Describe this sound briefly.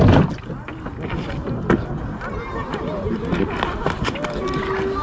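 Light water lapping and small splashes against the hull of a Traxxas M41 RC boat sitting still on the water, a scatter of soft ticks and clicks; the motor is not driving.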